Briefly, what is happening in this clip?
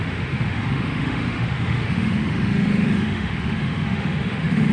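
Scooters and small motorcycles passing slowly one after another, their engines swelling and fading over street traffic.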